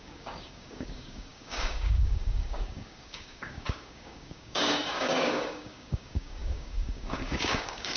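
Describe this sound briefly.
Steel expanded-metal smoker grates and bracket rails being handled and set down on a table: irregular metal clanks, scrapes and rattles, with dull thuds.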